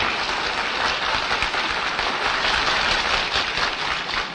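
Audience applauding: a steady wash of many hands clapping that dies away at the end.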